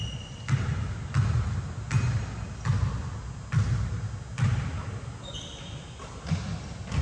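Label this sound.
basketball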